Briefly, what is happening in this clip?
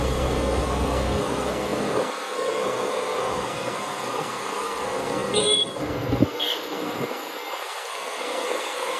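Steady road noise from moving vehicles on a wet road: tyres, wind and engine running together.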